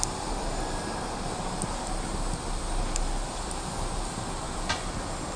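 Steady outdoor background noise, a low rumble and hiss, with a few faint sharp clicks.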